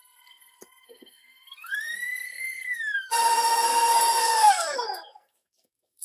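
Stand mixer motor whining as it drives a wire whisk: the pitch climbs about one and a half seconds in, the whine gets much louder a second or so later, then it falls in pitch and dies away as the motor is switched off and winds down, stopping about five seconds in.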